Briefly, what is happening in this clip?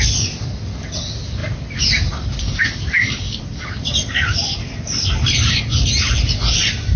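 Birds in an aviary: many short high chirps keep going.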